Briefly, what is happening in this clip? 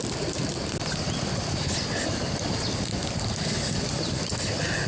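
Wood fire crackling, with scattered sharp snaps and pops from burning twigs and a green bamboo cooking tube, and some rustling and knocking as sticks and the tube are handled. A steady high hum runs underneath.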